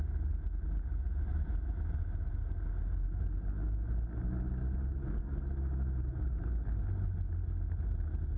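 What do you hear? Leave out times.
Ice kart driving around an ice track, heard from a camera mounted low on the kart: steady, loud motor noise and rumble that keeps going throughout. The pitch rises and falls a couple of times as the kart speeds up and slows.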